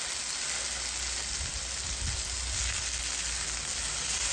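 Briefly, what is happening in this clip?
Beef patties sizzling loudly in hot oil in a frying pan.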